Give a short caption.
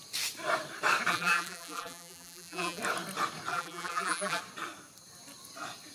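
Long-tailed macaques calling during a squabble: many short, irregular calls, with one male making an open-mouthed threat.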